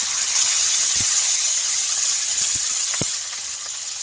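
Cauliflower florets sizzling in hot oil in a kadai: a steady, high hiss that eases slightly as the pan cools under the fresh vegetables. A few short clicks come through, the sharpest about three seconds in.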